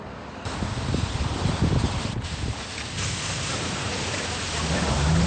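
Steady rushing hiss of pressure-wand water spray at a self-service car wash, broken by a few abrupt cuts.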